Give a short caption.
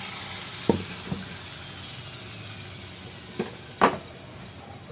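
Hammer driving nails into plywood, about a dozen strikes coming quicker and quicker.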